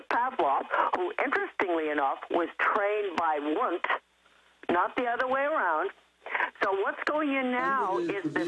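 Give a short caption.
Speech only: a voice talking continuously over a narrow, telephone-quality line, as on a radio call-in broadcast.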